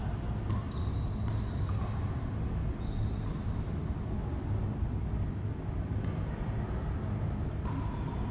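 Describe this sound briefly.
Pickleball paddles hitting plastic balls on several courts at once: many irregular sharp hits, echoing in a large hall, over steady background noise.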